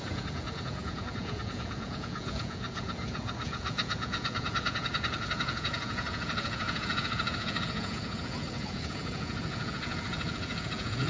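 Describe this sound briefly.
Steam traction engine running.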